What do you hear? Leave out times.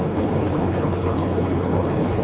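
Steady cabin noise of a Boeing 717 in flight: the even drone of its tail-mounted Rolls-Royce BR715 turbofans mixed with rushing airflow, with a strong low hum underneath.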